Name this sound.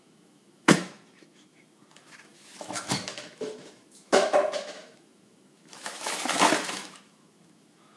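packaging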